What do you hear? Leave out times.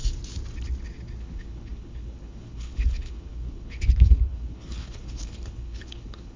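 Handling noises from a 100 mL graduated cylinder being filled with water and held in a gloved hand: scattered small clicks and rustles, with a few soft knocks.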